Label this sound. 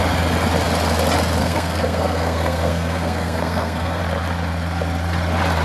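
skid steer engine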